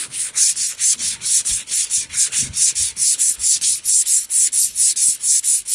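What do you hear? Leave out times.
Wooden boat half-hull being hand-sanded with a strip of abrasive belt pulled quickly back and forth, shaping its waterlines.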